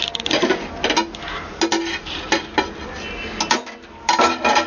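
Stainless-steel pots and utensils clinking and knocking on a gas stovetop: a string of irregular sharp metallic clanks, several with a short ring.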